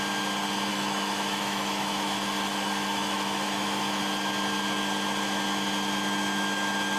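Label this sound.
3D printer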